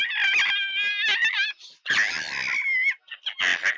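A child's high-pitched shrieking laughter: two long shrieks, the second falling off at its end, then a short one near the end.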